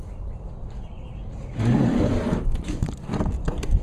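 Handling noise: a burst of rustling about two seconds in, then a few sharp knocks near the end as the camera is moved.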